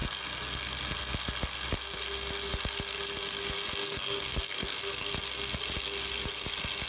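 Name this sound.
welding arc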